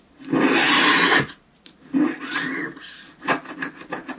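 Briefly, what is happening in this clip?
Wooden stylus scratching the black coating off scratch-art paper: a run of short scraping strokes.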